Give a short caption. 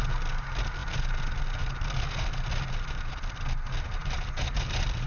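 Honda Gold Wing GL1800 motorcycle riding at steady town speed: its engine and road noise under a loud, steady low rumble of wind on the microphone.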